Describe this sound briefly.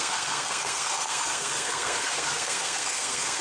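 Tyco Doctor Dreadful Ice Scream Machine toy being turned by its hand crank, its plastic gears and drum running with a steady hiss. The owner puts its poor running down to a bowed-out part that keeps the gears from meshing properly.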